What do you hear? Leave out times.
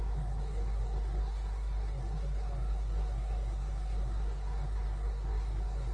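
Steady electrical mains hum, strongest at its low base tone, with a buzzy row of higher overtones. It holds unchanged throughout, and no speech comes through over it.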